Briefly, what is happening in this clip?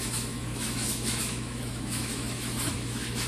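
Steady low hum and rumble of coin-laundry machines running.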